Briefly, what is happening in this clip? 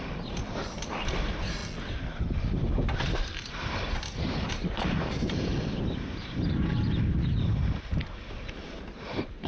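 Wind buffeting the microphone and the rumble of a bicycle rolling along paved streets, with irregular knocks and rattles from bumps in the road.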